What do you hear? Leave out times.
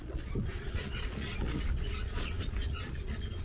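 Open-sided tour tram moving along a farm track: a steady low rumble.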